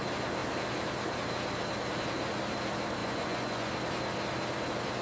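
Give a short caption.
Steady machinery noise: an even hiss with a constant low hum and a faint high whine, unchanging in level and pitch.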